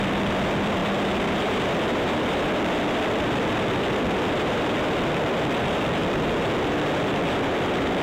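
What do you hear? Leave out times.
Skywalker model plane's electric motor and propeller running steadily in flight, heard loud from the onboard camera, mixed with wind rushing over the microphone.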